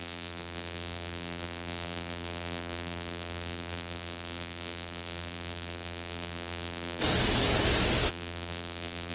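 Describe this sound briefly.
Compressed-air gravity-feed paint spray gun hissing steadily as it atomises paint onto a car's bodywork.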